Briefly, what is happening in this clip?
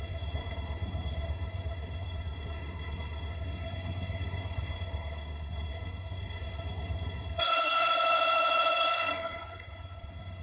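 Diesel locomotive running at the head of a passenger train.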